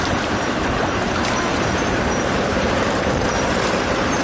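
Steady low rumble and rush of water from a large container ship under way, its bow pushing a wave through the river.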